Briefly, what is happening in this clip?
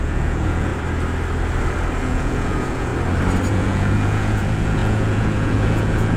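Honda Click scooter's single-cylinder engine running under way, with wind rushing past, picked up by a helmet-mounted microphone with the visor closed.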